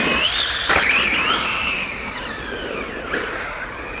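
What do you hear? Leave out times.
Brushless 3670 motor and drivetrain of a VKAR Racing Bison V2 RC truggy whining, rising and falling in pitch as the throttle is worked, over a steady rush of noise.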